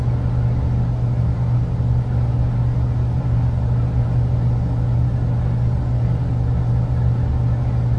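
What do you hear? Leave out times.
A steady low hum with no other distinct sound.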